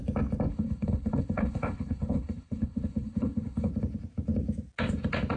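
Acrylic paint marker being primed: its nib is tapped quickly and repeatedly on paper, about five light taps a second, to get the silver paint flowing down to the tip. There is a brief pause near the end.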